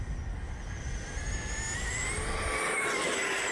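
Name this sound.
RC car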